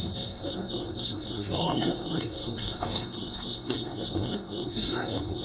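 Insects calling in the woods: a continuous high buzz with a chirping that pulses about four times a second beneath it. There are a couple of sharp clicks just after the start.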